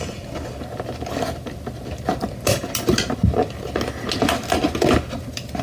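Cardboard doll box and plastic packaging being handled: rustling and crinkling with a few sharp clicks and taps, as the doll is worked loose from its packaging ties.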